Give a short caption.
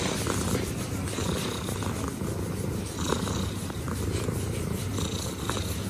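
Tuxedo cat purring steadily while being stroked on the head and chin.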